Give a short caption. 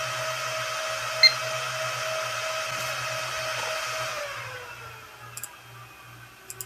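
Cooling fans of a small Supermicro SuperServer spinning up to full speed just after power-on: a loud steady whirring with a high whine that holds.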